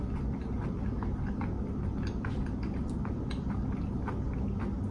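A person chewing fried food with her mouth closed: soft, faint, irregular mouth clicks and crunches over a steady low hum.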